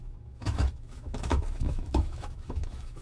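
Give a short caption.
A sealed cardboard shipping case being cut and opened: packing tape is slit and torn, and there are scraping sounds and irregular knocks as the case is handled and its flaps are pulled back.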